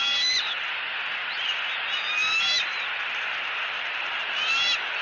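Bald eaglets' high chirping calls during a feeding, in three short bursts of several quick notes each: near the start, in the middle and near the end. They sit over a steady background hiss.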